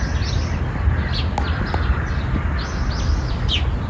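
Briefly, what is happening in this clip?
Small birds chirping in many short, repeated calls over a steady low outdoor rumble, with a few sharp clicks.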